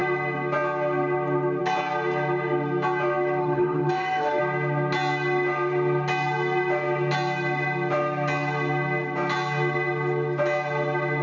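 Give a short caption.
Church tower bells ringing together in full peal (plenum), the Sunday call to service.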